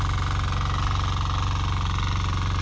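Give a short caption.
Small engine of a walk-behind mini rotavator running steadily under load as its tines till the field soil.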